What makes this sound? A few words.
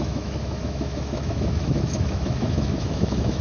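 excavator engine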